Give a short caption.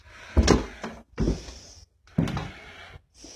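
A person breathing through a face mask, each breath a short hiss.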